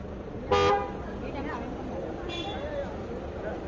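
A car horn honks once, short and loud, just under a second in, over background chatter; a second, higher and fainter toot sounds a little before three seconds.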